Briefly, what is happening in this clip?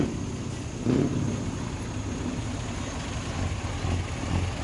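Scania truck engines rumbling as tractor units pull away at low speed.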